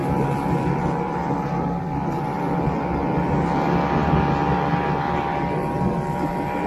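Single-cylinder two-stroke engine of a 1969 Ski-Doo Olympique 320cc snowmobile running steadily at cruising speed.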